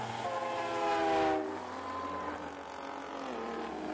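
An air horn sounds one loud blast of about a second, over the steady running of big-rig semi race truck diesel engines.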